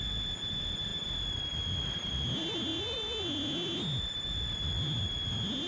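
A steady high-pitched whine over a faint hiss, wavering for about a second midway.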